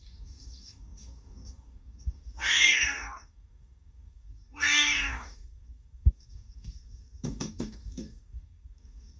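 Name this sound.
cat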